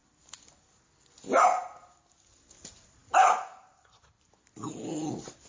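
Boxer puppy play-barking at a devil's coach-horse beetle: two short sharp barks about two seconds apart, then a longer, lower call about four and a half seconds in.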